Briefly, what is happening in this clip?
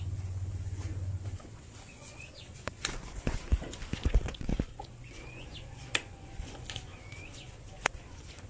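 A calf suckling at a cow's udder.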